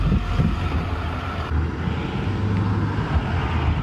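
Steady low rumble of a bus engine running at the open door, with a noisy hiss over it.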